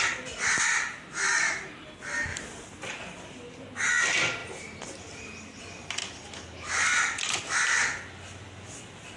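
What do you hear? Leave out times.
Crows cawing: repeated short, harsh calls, mostly in groups of two or three.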